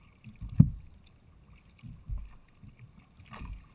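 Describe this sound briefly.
Kayak being paddled on calm water: paddle strokes and water lapping against the hull, with irregular low knocks on the hull.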